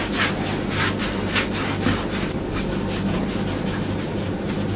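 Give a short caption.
Hands rolling and shaping soft yeast dough on a floured wooden board: faint, irregular rubbing and brushing strokes.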